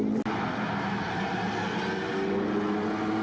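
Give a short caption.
Racing motorcycle engines revving hard as the bikes accelerate past, the pitch climbing and dropping again and again with each gear change and as the bikes come and go.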